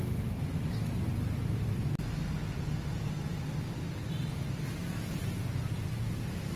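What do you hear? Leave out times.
A steady low motor hum with a rumble of engine noise that holds evenly throughout.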